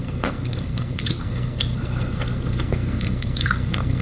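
Small plastic squeeze tube of candy jelly being squeezed over a gummy candy: scattered soft clicks and crackles, with one sharper click about half a second in, over a steady low hum.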